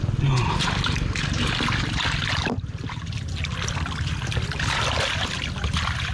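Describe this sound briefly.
Wading through shallow water and soft mud: small splashes, sloshing and wet squelching.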